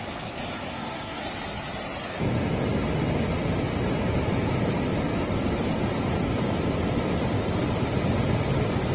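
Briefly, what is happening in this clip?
River floodwater rushing in a steady torrent through a breach where the levee road has collapsed.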